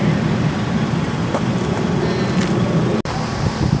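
Steady low outdoor rumble of background noise, such as passing traffic and wind on the microphone, with a brief dropout about three seconds in.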